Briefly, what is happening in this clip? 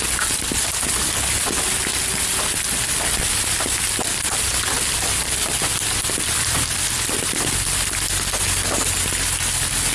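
Steady rain.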